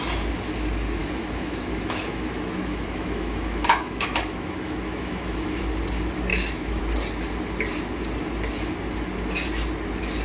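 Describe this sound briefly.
Wooden spatula stirring paneer bhurji in a metal kadai, scraping and knocking against the pan in scattered clicks.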